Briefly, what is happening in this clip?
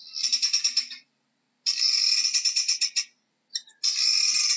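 Helmeted guineafowl calling.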